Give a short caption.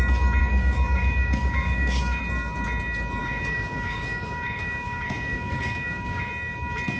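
A passenger train's coaches rolling past a grade crossing.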